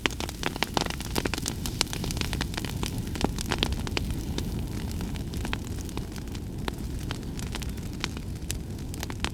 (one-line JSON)
{"title": "Burning Laurel Leaves, Bredenbury, Herefordshire, UK - Bonfire", "date": "2019-02-23 14:01:00", "description": "A bonfire of burning laurel branches and leaves which burn well even when green. Recorded with a Mix Pre 6 II and 2 Sennheiser MKH 8020s.", "latitude": "52.20", "longitude": "-2.57", "altitude": "215", "timezone": "Europe/London"}